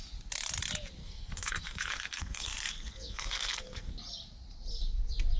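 Ratcheting closure dial on a cycling shoe being turned by hand to tighten it: five short bursts of rapid clicking about a second apart.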